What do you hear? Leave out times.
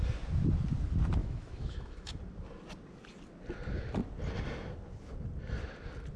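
A hiker's footsteps and scuffs while scrambling over rough rock, with scattered sharp clicks and scrapes.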